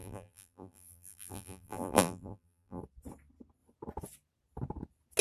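Metal saucepan, its lid and a metal baking tin being handled: irregular small scrapes and clinks of metal on metal, with a sharp clink about one and a half seconds in and a cluster of louder ones near the end.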